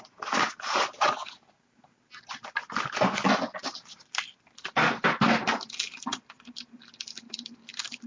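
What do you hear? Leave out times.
Plastic wrapping on a sealed trading-card box crinkling and tearing as it is opened by hand, in irregular bursts.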